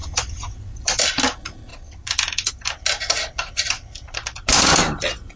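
Plastic clicks and rattles as the front bezel of an HP Pavilion s3000 slimline desktop is worked free of its clips. A loud thunk comes near the end, followed by a short scrape.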